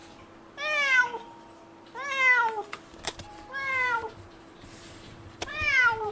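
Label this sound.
cat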